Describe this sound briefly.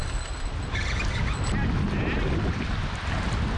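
Gusty wind buffeting the microphone, a steady low rumble ahead of an approaching storm.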